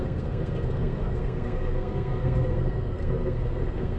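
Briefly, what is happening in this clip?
Volvo L60H wheel loader's diesel engine running steadily under load while its front V-plow pushes through deep snow drifts, with the rush of snow being shoved aside. A faint whine runs over the drone and wavers slowly in pitch.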